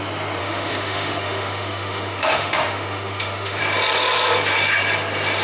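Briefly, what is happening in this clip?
Wood lathe running with a steady low hum while a turning tool scrapes the spinning wooden spindle.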